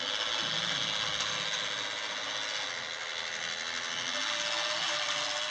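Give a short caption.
Battery motor of a LEGO Duplo Intelli-Train whirring as the toy train runs around its plastic track.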